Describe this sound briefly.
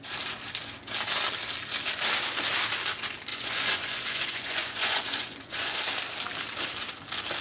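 Clear plastic packaging bag crinkling and rustling in uneven spurts as it is handled and worked open.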